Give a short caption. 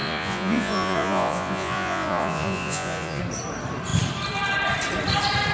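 Indoor basketball game in a gym: a basketball bouncing on the hardwood court amid the talk and calls of players and spectators, all echoing in the large hall.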